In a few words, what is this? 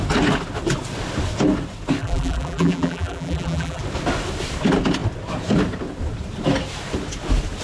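boat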